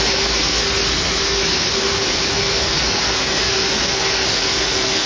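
Steady machine noise: an even, loud rush with a constant mid-pitched hum.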